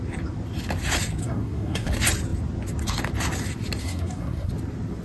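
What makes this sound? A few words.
playing cards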